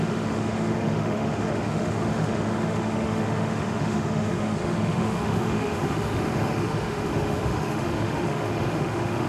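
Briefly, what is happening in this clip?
Diesel tractor engine running steadily under load while it pulls a land-leveling scraper moving earth.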